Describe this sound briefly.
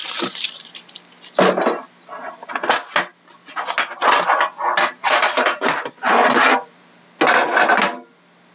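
Plastic shrink-wrap crinkling and tearing as it is slit and pulled off a metal card tin, with sharp clinks and clicks of the tin and its lid being handled.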